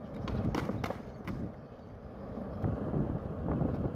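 Skateboard rolling on smooth concrete, its wheels giving a steady low rumble, with a few sharp clacks of the board in the first second and a half and a couple more near the end.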